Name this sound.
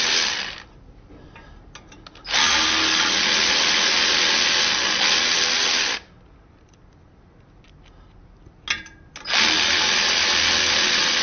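power ratchet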